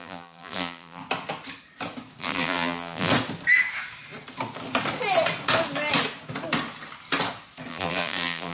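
Plastic toy cars pressed down and pushed along a wooden tabletop: a quick run of sharp clicks and knocks from their push-down launch mechanisms and plastic hitting wood.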